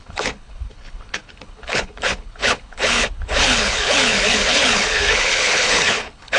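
Cordless drill boring a hole through a trailer's aluminium skin into the wood behind it. After a few sharp clicks and short spurts, the motor runs steadily from about three and a half seconds in, its speed rising and falling as the bit bites. It stops briefly near the end and starts again.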